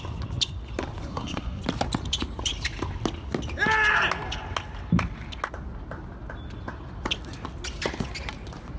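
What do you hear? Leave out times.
Tennis rallies: a ball struck hard by racket strings and bouncing on the court, giving sharp pops at irregular intervals.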